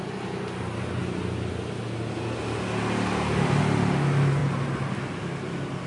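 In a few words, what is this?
traffic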